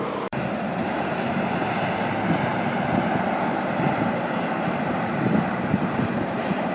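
Steady rumble of an Intercity train hauled by a red DB electric locomotive rolling past across the station tracks, with wind on the microphone. The sound drops out briefly about half a second in.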